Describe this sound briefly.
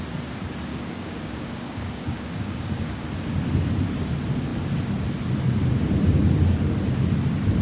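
Thunder rumbling again and again over steady heavy rain.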